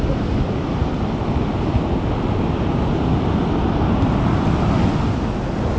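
Surf breaking and washing up the beach, with wind buffeting the microphone in a steady rumble.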